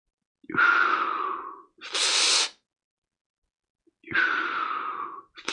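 A man's deep, audible breaths during a breathing exercise: two breath cycles, each a long breath of about a second followed by a shorter, sharper rush of air.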